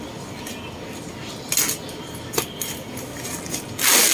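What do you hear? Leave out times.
A leather travel bag being handled and opened: a few faint light clicks from its zipper hardware.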